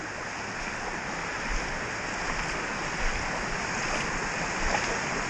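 Shallow creek water running and rippling over sandstone riffles and small cascades, a steady rushing.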